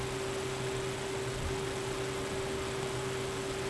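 Room tone: a steady background hiss with a low, unbroken electrical hum.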